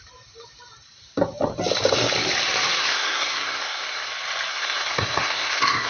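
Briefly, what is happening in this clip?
Food frying in hot oil with a steady sizzle while a wooden spatula stirs and scrapes it around the pan. The sizzle cuts in and out several times, with quieter stretches of knocking and clattering in between.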